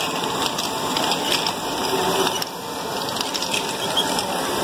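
LEGO Great Ball Contraption modules running: a steady whirr of many small plastic gears and motors, full of quick clicks and rattles as the small plastic balls are passed along the machines.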